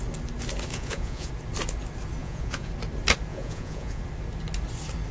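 A trading card and a rigid plastic top loader being handled: scattered light plastic clicks and taps, the sharpest about three seconds in, over a low steady hum.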